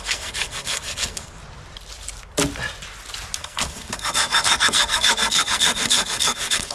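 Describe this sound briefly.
Hand saw cutting through a pine pole in several spells of quick back-and-forth strokes, with a single sharp knock between spells.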